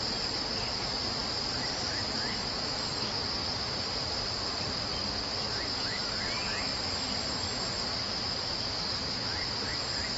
桃米里, Puli Township, Taiwan - Birds singing
Birds singing
Zoom H2n MS+XY